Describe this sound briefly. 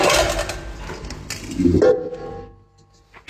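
Stainless steel dog bowls handled and set down on a hard floor: a few metallic clanks and scrapes, one ringing briefly as it fades.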